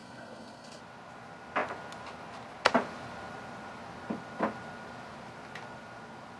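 Hands handling a laptop at a workbench: a handful of short clicks and knocks, the loudest about three seconds in. A faint steady high tone runs underneath.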